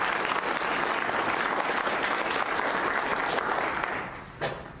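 Audience applauding, a dense steady clapping that dies away after about four seconds, with one last sharp sound, then cuts off abruptly.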